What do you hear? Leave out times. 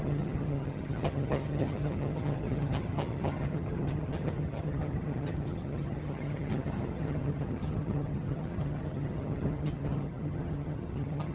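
Wheels of a moving passenger coach clattering over rail joints and points, over a steady running rumble, heard close up from the coach door.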